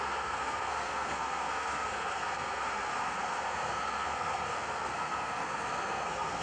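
Sliding tarpaulin roof of a curtainside truck trailer rolling along its side rails: a steady rolling rumble that stops about six seconds in.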